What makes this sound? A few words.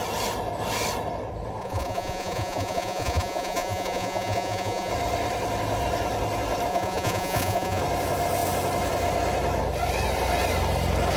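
RC bulldozer engine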